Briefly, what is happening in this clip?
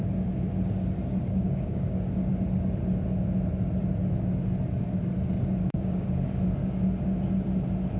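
Steady engine and road drone of a moving bus heard from inside the cabin, with a constant low hum.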